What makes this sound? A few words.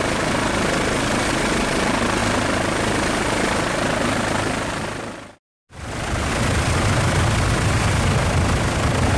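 helicopter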